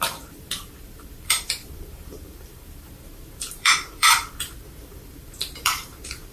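Metal spoon and fork clinking and scraping against a plate while scooping rice and food: scattered short clicks, the loudest two close together about four seconds in.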